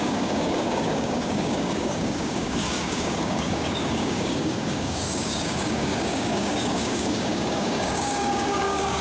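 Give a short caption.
Freight cars of a long mixed manifest train rolling past close by: a steady loud rumble and hiss of steel wheels on rail with clacks over the rail joints.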